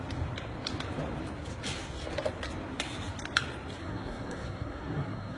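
Thin plastic water bottle (Dasani) being handled with gloved hands: the cap twisted open and the bottle's plastic crackling in a series of scattered sharp clicks.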